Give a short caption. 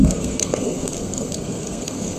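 Light, irregular pattering and ticking on dry leaf litter over a steady hiss.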